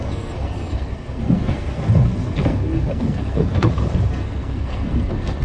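Steady low rumble of a fishing boat at sea, with wind on the microphone. Scattered short knocks and clicks come from the rod and deck as a fish is reeled in and lifted aboard.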